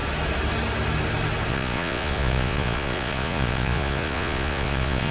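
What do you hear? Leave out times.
Steady low hum with an even hiss over it, unchanging throughout: the background drone of a covered railway station platform.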